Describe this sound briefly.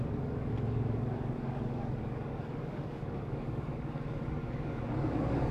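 Scania L94UB city bus's diesel engine, driving through a ZF automatic gearbox, heard from inside the passenger cabin. It runs steadily.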